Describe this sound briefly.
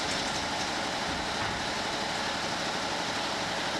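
Steady machinery noise: a constant hum and whir that runs on without a break or change.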